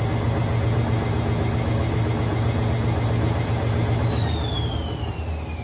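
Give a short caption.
Candy front-loading washing machine spinning its drum, packed with excess suds (a suds lock), with a steady motor whine and low hum.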